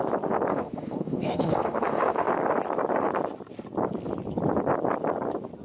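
Close scraping and rustling from climbing down the Half Dome cable route: gloved hands sliding along the steel cables and boots scuffing on granite. It is a dense run of small scrapes with a short lull about three and a half seconds in.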